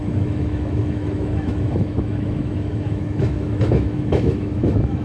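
Express passenger train running on the track: steady running noise with a steady hum, and a few sharp clacks of the wheels over rail joints from about three seconds in.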